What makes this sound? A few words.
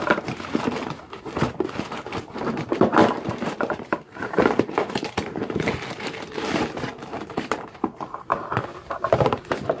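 plastic packaging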